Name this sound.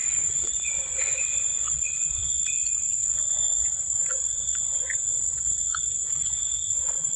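monkey eating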